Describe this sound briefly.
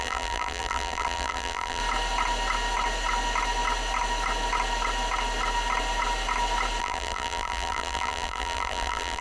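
Kalok KL343 Octagon hard drive running, its heads ticking in a rapid, even rhythm over a steady whine as they step across the disk during a bad-sector surface scan.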